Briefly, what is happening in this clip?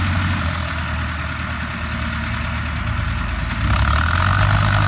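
Farmtrac 6055 tractor's diesel engine running steadily while it drives a rotavator through the soil.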